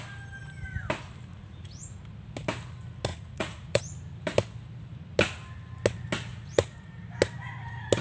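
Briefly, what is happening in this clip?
A bolo knife hacking at nipa palm fruits to open them.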